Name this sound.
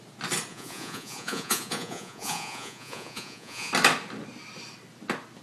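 pots and pans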